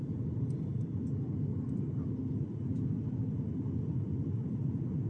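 Steady, deep cabin noise of a Boeing 737 in flight, engines and airflow heard from inside the passenger cabin.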